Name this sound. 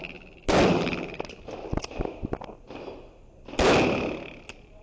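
gunshot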